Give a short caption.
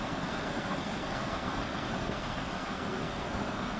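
Small waterfall pouring right beside the camera: a loud, steady rush of falling water.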